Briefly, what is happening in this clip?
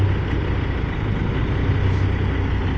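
Heavy log truck's diesel engine running as the truck pulls slowly along a gravel road.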